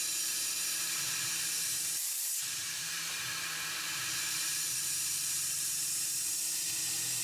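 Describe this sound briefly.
A Tormach 440 CNC mill's spindle runs a small carbide end mill through aluminum, with a steady high hiss over one steady hum.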